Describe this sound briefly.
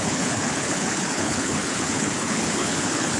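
Heavy ocean surf breaking and washing up a stony beach in a continuous rush, swelling louder as bigger waves come in a few times.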